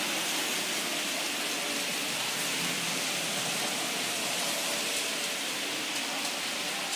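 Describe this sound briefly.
Model freight train rolling along the layout's track.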